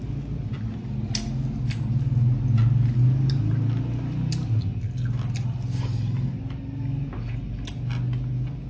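A man chewing food with his mouth open, with scattered sharp smacking clicks.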